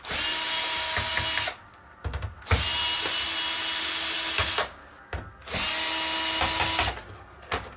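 Cordless drill-driver running in three bursts of one to two seconds each as it backs out the Phillips screws from a laptop's bottom panel. Short clicks and taps come between and after the bursts.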